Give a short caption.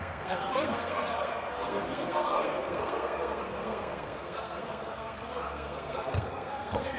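A basketball bouncing on a hardwood court, with players' voices throughout.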